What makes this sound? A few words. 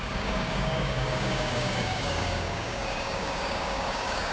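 freight train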